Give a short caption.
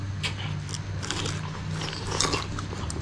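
Close-up biting and chewing of a mouthful of fresh green chili and rice noodles.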